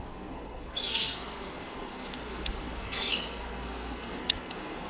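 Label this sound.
kitten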